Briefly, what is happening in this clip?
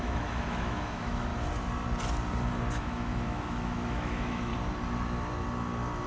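American Standard Silver Series heat pump outdoor units running: a steady compressor hum under the whoosh of the condenser fan.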